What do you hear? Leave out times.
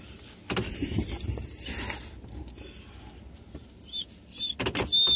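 Rustling and clicks of someone moving about in a vehicle's cab.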